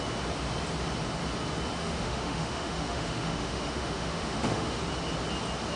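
Sheetfed offset printing press running steadily: a continuous machine noise with a low hum. A short rustle of paper sheets being handled comes about four and a half seconds in.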